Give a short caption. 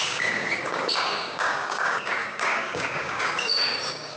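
Table tennis rally: the plastic ball clicking off the paddles and the table in quick, uneven succession, with more ping-pong clicks from neighbouring tables.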